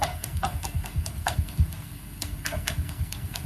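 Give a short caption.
Whisk clicking and tapping against the side of a mixing bowl while stirring pancake batter.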